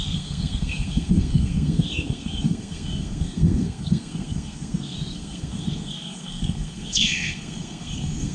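Small birds chirping in short, scattered calls, with a louder call that sweeps downward in pitch about seven seconds in, over a low, uneven rumble.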